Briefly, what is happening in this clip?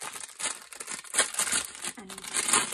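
Clear plastic packaging crinkling and crackling as a bundle of bagged diamond-painting drills is unwrapped and handled, with a few sharper crackles.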